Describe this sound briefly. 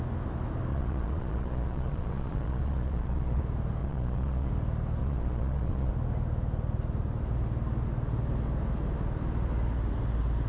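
Steady city road traffic.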